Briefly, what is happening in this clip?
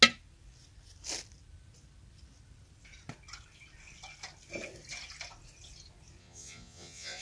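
Water splashing into metal bowls as vegetables are washed, poured from a plastic watering can, with scattered clicks and knocks of handling.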